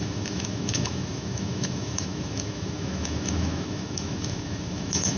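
Small plastic building-brick pieces clicking faintly as they are handled and pressed together, with two sharp snaps in quick succession near the end.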